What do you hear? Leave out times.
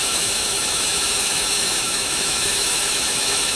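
Stovetop whistling kettle heating water over a gel-fuel camping stove: a steady faint sizzling hiss as the water warms toward the boil, not yet whistling.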